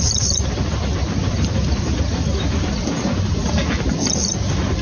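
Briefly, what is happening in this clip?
High-pitched insect chirping in rapid, evenly pulsed trills.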